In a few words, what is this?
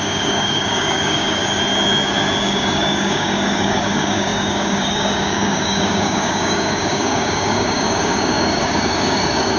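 washing machine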